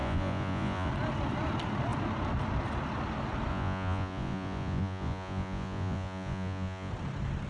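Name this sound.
reversing alarm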